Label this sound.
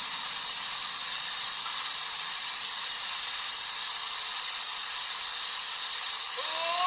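hiss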